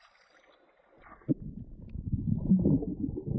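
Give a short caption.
Light splashing of shallow stream water.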